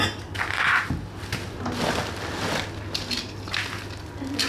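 Plastic packaging being crumpled and pulled off a motorcycle exhaust header pipe: irregular rustling and crinkling in uneven bursts.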